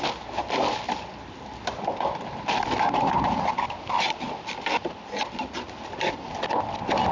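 A hand scraper scraping caked grass clippings out of the underside of a Country Clipper mower deck, in uneven scrapes and knocks.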